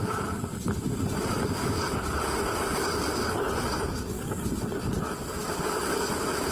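BPM Imports F-35 e-bike riding at speed on asphalt: steady tyre and wind rumble on the handlebar mic, with a faint steady whine from the electric motor.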